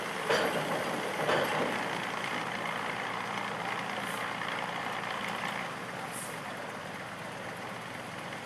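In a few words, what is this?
rail motorcar engine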